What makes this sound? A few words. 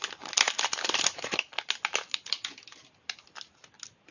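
sticker sheet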